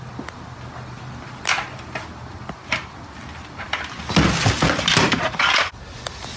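Scattered clicks and knocks, then a cluster of loud thumps and knocks between about four and a half and five and a half seconds in.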